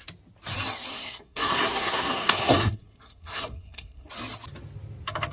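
Power drill with a gold drill bit boring a bolt hole through the truck's sheet-metal radiator support, running in several short bursts of about a second each with pauses between, and a few clicks near the end.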